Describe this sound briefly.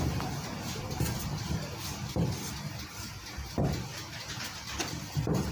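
Wooden rolling pin knocking on a wooden cutting board while dough is rolled out.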